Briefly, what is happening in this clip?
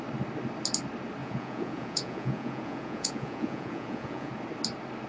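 Computer mouse button clicks, about ten at irregular intervals, several in quick pairs, over a faint steady hum.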